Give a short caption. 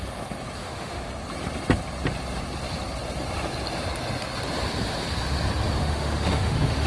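Motorboat on open water: wind buffeting the microphone over rushing water.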